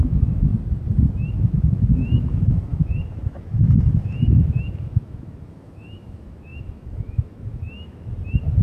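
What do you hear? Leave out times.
A chorus of spring peepers calling.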